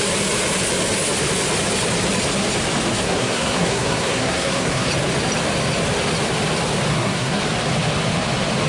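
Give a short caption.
Narrow-gauge steam train approaching and passing at a level crossing.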